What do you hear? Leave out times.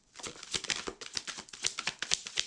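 A deck of tarot cards being shuffled by hand.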